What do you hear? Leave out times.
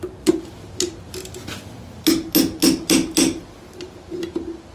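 Hand hammer striking red-hot steel on an anvil while forging the jaws of blacksmith's tongs.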